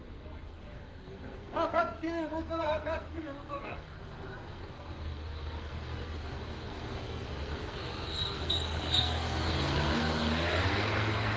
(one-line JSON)
{"title": "R.Sidi Abdelaziz, Marrakesch, Marokko - waiting at a busy street corner", "date": "2014-02-28 18:00:00", "description": "Busy early evening street corner at Route Sidi Abdelaziz\n(Sony D50, OKM2)", "latitude": "31.63", "longitude": "-7.99", "timezone": "Africa/Casablanca"}